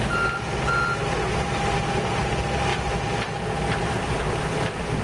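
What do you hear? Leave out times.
Diesel engine of a wheeled rail-handling excavator running steadily.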